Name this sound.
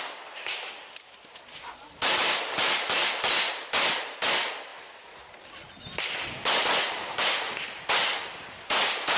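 pistol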